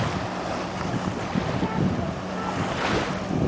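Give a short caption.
Small waves splashing against shore rocks.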